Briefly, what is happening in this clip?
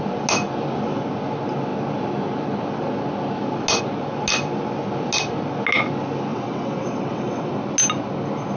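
Hammer blows on a hand punch driving through a hot mild-steel hook end on the anvil: seven sharp metallic strikes.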